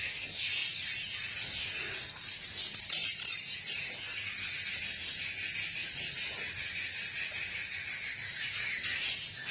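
Dense, continuous high-pitched twittering of swiftlets.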